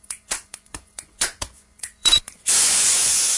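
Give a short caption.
About a dozen sharp, irregular clicks.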